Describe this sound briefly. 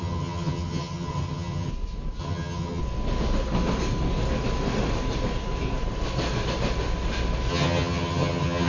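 TTC subway train running on rails: a steady low rumble with scattered clicks of wheels over rail joints, and a steady high tone alongside.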